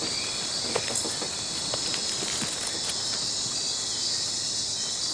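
Night-time jungle insect chorus: a steady, high-pitched shrill of calling insects with rapid ticking calls above it, and a few faint clicks now and then.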